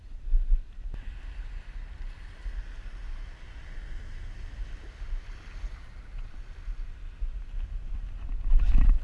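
Wind buffeting the microphone with a low rumble, over small surf waves washing at the water's edge. A brief louder rush comes near the end.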